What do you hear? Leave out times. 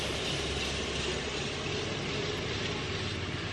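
A procession of railroad speeders, small motorized track cars, running along the rails as they pass one after another, their small engines droning steadily.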